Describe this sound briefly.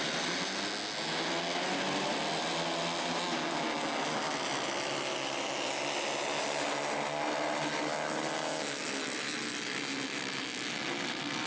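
A pack of racing kart engines running together, several overlapping engine notes rising and falling as the karts accelerate and lift through the corners.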